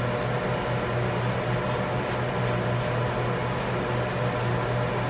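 Ohuhu alcohol marker tip stroking across paper while coloring: quick, soft, scratchy strokes, several a second, over a steady low hum.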